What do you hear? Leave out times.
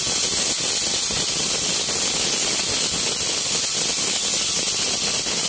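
Band sawmill blade sawing lengthwise through a teak block to rip thin boards: a steady, loud, high hiss of the blade cutting wood over the running machine.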